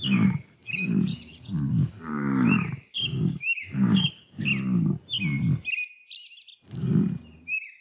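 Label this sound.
buffalo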